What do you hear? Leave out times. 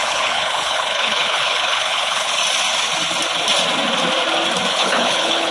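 Massey Ferguson 385 tractor's diesel engine running steadily at idle.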